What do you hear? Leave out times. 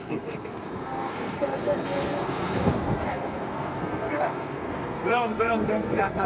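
Wind buffeting the microphone over the wash of the sea around a boat.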